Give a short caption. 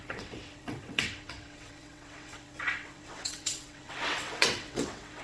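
Hand-tool and hardware handling on a wooden table top: scattered irregular clicks, taps and knocks.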